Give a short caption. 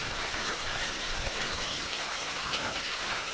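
Steady rain falling, a dense patter of drops with a few louder swells.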